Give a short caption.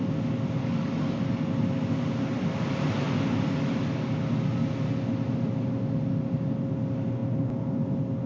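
Scrap truck's heavy diesel engine running steadily under load as the truck pushes its scrap off into a scrap bucket, with a constant tone held over a broad noisy rumble.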